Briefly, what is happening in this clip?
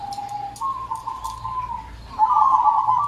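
Zebra dove (merbok) singing.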